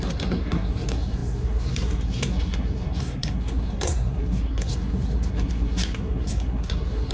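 Scattered light clicks and taps of small hair-colour supplies (bottles, tubes, a metal cap) being handled and set down on a hard table top, over a steady low hum.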